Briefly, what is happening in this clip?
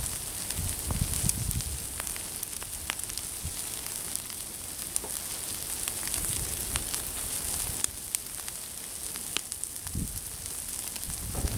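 Wood pyre burning in the open, hissing with frequent sharp crackles and pops.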